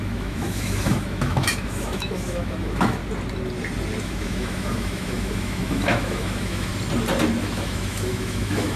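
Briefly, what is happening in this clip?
Scattered sharp clinks and knocks of dishes and utensils, about six of them.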